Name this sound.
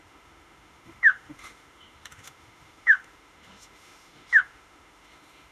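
bird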